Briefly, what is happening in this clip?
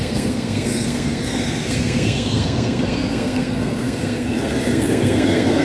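Double-stack intermodal freight train rolling past at speed, its steel wheels rumbling and clattering over the rail.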